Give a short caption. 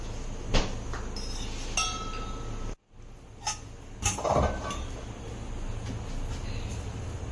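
Steel kitchenware clinking.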